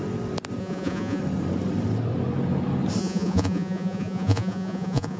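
TIG welding a broken steel padlock shackle: a steady low hum with a few sharp clicks and a short hiss about three seconds in.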